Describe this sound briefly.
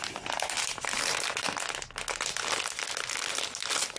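Plastic packaging of a towel set crinkling and rustling irregularly as it is handled.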